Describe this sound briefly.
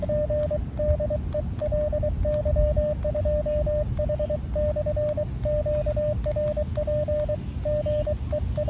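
Morse code (CW) from an Elecraft KX2 transceiver.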